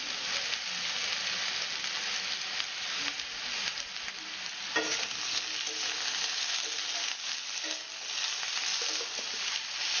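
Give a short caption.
Sliced potatoes sizzling steadily as they fry in oil in a wok, stirred and turned with a flat metal spatula that scrapes and clicks against the pan throughout.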